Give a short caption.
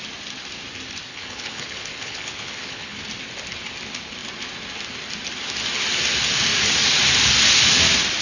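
Bachmann N-scale Empire Builder electric model train running on its track: a steady whirr from the small motor with fast, even clicking of the wheels on the rails.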